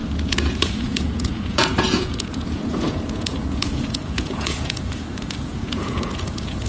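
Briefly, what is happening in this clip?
An egg sizzling in a small frying pan over a wood fire burning in an aluminium-can stove. Sharp pops and crackles run through it.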